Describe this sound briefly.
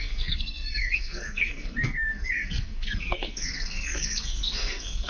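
Canada goose goslings calling: many short, high peeping chirps, thick and overlapping, with occasional squawks, over a steady low rumble.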